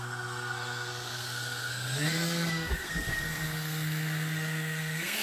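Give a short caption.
Electric ducted fans of an RC hovercraft running with a steady whine, throttled up in two steps.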